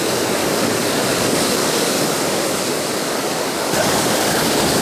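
Small sea swell washing onto the shore, a steady wash of surf that grows louder after a light knock about four seconds in.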